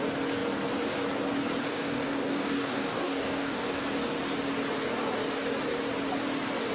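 A boat engine drones steadily, a constant low hum over a broad rushing hiss of water and wind, heard from aboard the moving boat.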